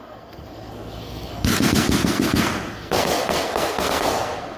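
Aerial fireworks going off. After a lull of about two seconds, a rapid volley of sharp pops and bangs comes, then a second volley about a second and a half later that dies away.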